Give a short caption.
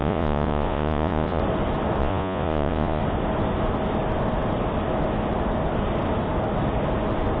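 Reptile S800 flying wing's electric motor and propeller, recorded by the camera on board: a steady propeller whine over loud wind rush.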